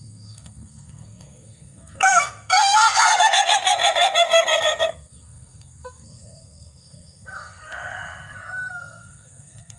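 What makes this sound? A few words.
rooster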